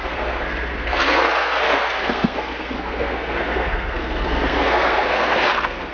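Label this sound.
water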